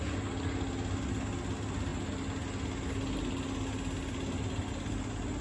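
A steady low mechanical hum with a constant tone.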